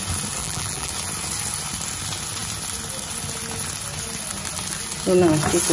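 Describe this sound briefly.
Large prawns frying in butter, oil and garlic in a pan, a steady sizzle.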